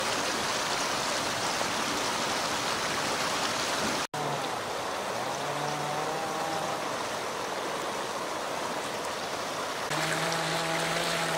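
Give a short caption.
Shallow, fast river rushing steadily over stones, an even wash of running water.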